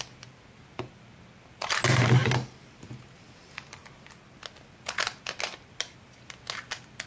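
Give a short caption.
Plastic 2x2x1 puzzle cube being turned by hand.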